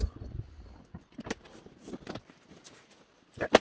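A large hard guitar case being turned and handled: a low bump at the start, then a few faint knocks, and two sharper clicks near the end.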